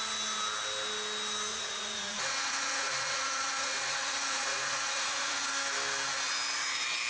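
Dremel 3000 rotary tool running steadily with a small bit in tupelo wood, boring and widening an eye socket for a glass eye. Its pitch steps up a little under two and a half seconds in, and the motor stops just before the end.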